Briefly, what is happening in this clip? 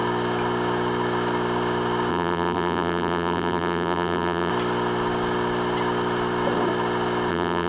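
Steady electrical hum of aquarium equipment with an even hiss over it, broken by a few faint ticks.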